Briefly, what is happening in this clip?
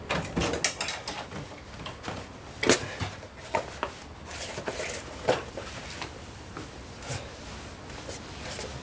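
A run of irregular knocks, clicks and clatters from a person moving about near a door and sitting down.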